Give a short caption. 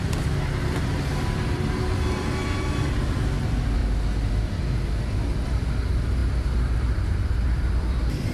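Steady low rumble of road traffic.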